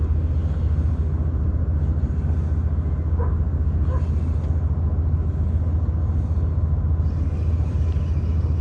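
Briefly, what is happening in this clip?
A steady low rumble throughout.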